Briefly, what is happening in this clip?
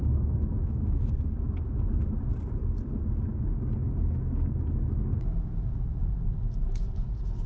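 Volkswagen Golf GTI's turbocharged 2.0-litre four-cylinder running steadily.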